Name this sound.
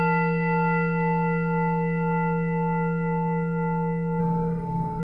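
singing bowl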